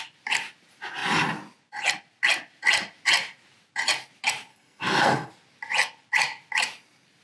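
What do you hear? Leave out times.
Knife blade cutting excess shortcrust pastry off the rim of a tart tin.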